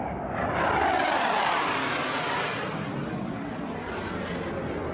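Jet aircraft flying low overhead. Its noise swells about half a second in, drops in pitch as it passes, and fades by about three seconds in.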